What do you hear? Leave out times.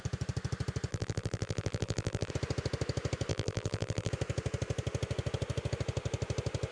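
A go-kart's 250cc single-cylinder, water-cooled engine idling steadily, an even, rapid beat of firing strokes.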